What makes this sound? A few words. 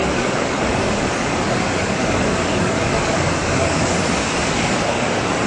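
background noise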